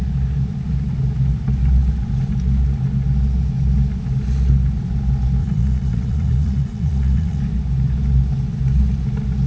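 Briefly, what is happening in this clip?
Fishing boat's engine running steadily, a low rumble.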